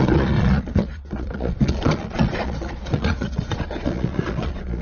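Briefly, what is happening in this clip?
Cardboard shipping box being opened, its packing tape cut with a flat-head screwdriver: scattered sharp knocks and scrapes.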